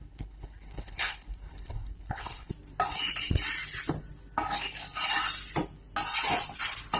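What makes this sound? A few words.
spoon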